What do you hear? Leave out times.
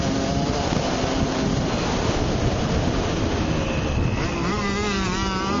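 Dirt bike engine running close by over heavy wind and ground rumble.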